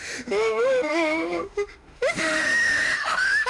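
A person's high, wavering whimpering wail, then a shrill scream-like cry about halfway through.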